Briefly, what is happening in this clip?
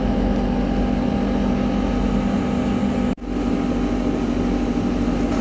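Cream sauce simmering in a frying pan over a steady hum.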